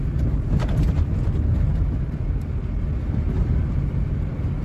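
Road and wind noise of a moving car heard inside the cabin: a loud, steady rumble that starts abruptly just after the start and cuts off at the end.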